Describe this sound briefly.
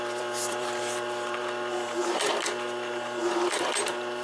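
Industrial sewing machine stitching in several short runs with pauses between, its needle and feed clattering rapidly over a steady motor hum.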